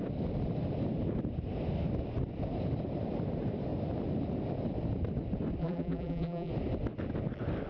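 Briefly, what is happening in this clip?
Loud, steady wind rush buffeting the microphone of a camera moving fast downhill, mixed with the rumble of longboard wheels rolling on asphalt.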